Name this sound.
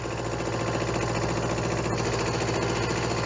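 tractor engine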